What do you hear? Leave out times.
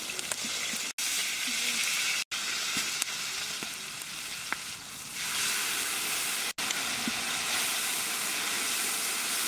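Chilies, lemongrass and chicken pieces sizzling hard in hot oil in a large wok, stirred with a wooden spatula. A steady frying hiss with several brief dropouts.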